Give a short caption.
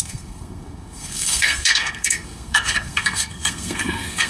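Ratcheting wrench clicking in irregular runs of rapid clicks, with steel wrenches clinking on the exhaust flange bolt, as the bolts joining the catalytic converter to the exhaust pipe are loosened.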